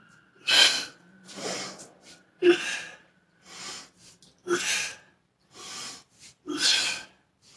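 A man breathing hard and forcefully through dumbbell reps with both arms: loud, sharp breaths about every two seconds, with fainter breaths in between.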